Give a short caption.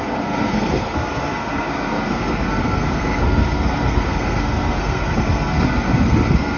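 LiuGong 835 wheel loader's diesel engine idling steadily.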